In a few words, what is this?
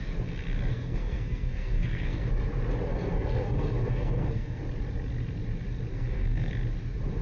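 dirt bike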